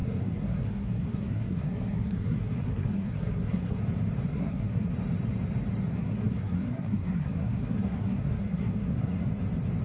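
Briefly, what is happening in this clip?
Steady low rumble inside the passenger cabin of a Boeing 737-800 in flight: noise of its CFM56-7B engines and the airflow around the fuselage during the descent to land.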